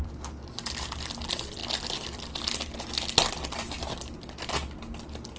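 Plastic wrapper of a 2021-22 Panini Prizm basketball card pack crinkling as it is torn open by hand, with a sharp crackle about three seconds in.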